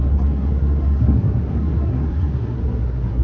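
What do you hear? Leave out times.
Car engine and tyre noise heard from inside the cabin while driving along a hill road, a steady low rumble.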